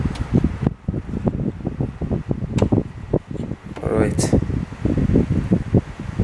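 Short clicks and knocks of hands working the last mounting bolt loose and freeing a 3D printer's motherboard from its metal frame. They run over a steady low rumble.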